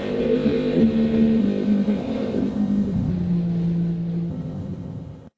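Mercury outboard motor running steadily at speed. About three seconds in, its note steps down in pitch, then it fades out and cuts off sharply just before the end.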